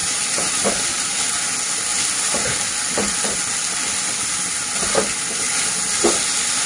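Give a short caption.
Dried sangri pods, onions and spices sizzling in oil in a non-stick kadai while a spatula stirs them, with scattered light scrapes and taps of the spatula on the pan.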